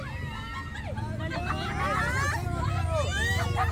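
Several voices talking and calling out over one another, with a steady low rumble of street traffic underneath.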